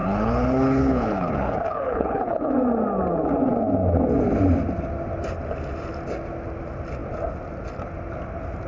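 Onboard sound of a model Macchi seaplane's motor, heard close up, revving up and down several times as it taxis in the shallows. It then settles into a steadier run with a few sharp clicks as the model comes up onto the bank.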